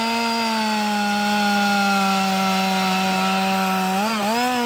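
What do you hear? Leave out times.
Two-stroke Stihl chainsaw running at full throttle while cutting into the base of a large standing tree trunk. Its engine note holds steady.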